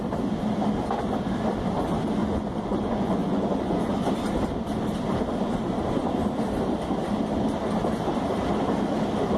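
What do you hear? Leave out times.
Moving passenger train heard from aboard: a steady rumble of the carriage, with the wheels clacking now and then over the rail joints.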